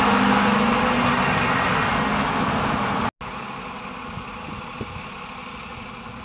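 Stadler Regio-Shuttle diesel railcars running past close by, their underfloor diesel engines pulling under load. About halfway in the sound breaks off for a moment, then the train is heard fainter as it moves away, with a few sharp clicks from the wheels.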